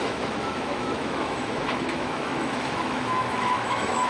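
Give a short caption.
Hankai Tramway streetcar running along street track, heard from on board: a steady rumble of steel wheels on rail.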